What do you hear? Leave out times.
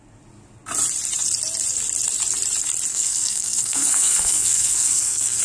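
Sliced onions sizzling in hot oil in a metal pan.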